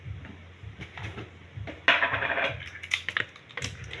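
Kitchen utensil handling: scattered light clicks and clinks of a spoon and containers, with a short scraping rustle about two seconds in.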